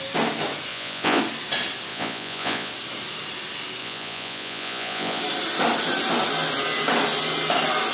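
A steady hiss, louder from about five seconds in, with about five short knocks in the first three seconds.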